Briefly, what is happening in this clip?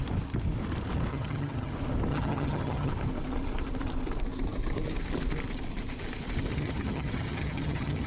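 Mountain bike descending fast: tyres rolling and crunching over leaf litter and gravel, wind rushing over the action camera's microphone, and the bike knocking over bumps.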